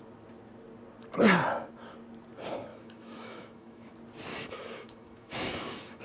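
A man's hard, breathy exhalations while straining through cable curl reps: about five sharp breaths, the loudest, about a second in, a groan falling in pitch. A faint steady hum runs underneath.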